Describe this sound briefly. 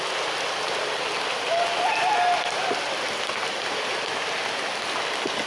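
Steady rushing forest background noise, even and unbroken.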